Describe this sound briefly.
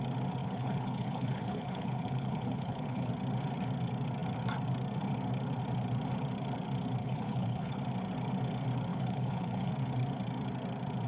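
Steady loud rumble from a moving bicycle's handlebar camera: wind rushing over the microphone and tyres rolling on asphalt.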